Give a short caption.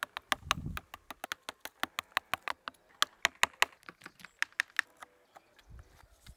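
Wooden mallet striking a carving chisel into the wood of a sculpture.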